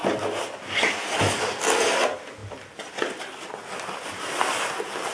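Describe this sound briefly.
A soft white protective wrap rubbing and rustling as it is pulled and unrolled off a riflescope. The rubbing comes in three bursts.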